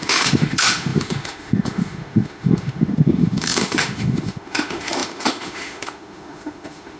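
Sword-sparring strikes: about half a dozen sharp clacks of training swords meeting each other, a buckler and armour, the two loudest near the start, with low scuffling of the fighters' movement between them.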